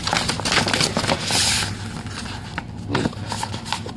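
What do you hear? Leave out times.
Pages of a paper instruction manual being turned and handled, rustling in several short spells with small clicks of paper.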